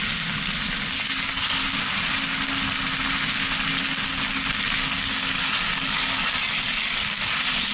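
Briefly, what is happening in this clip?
Fish fillets laid into hot oil in a stainless steel frying pan, sizzling.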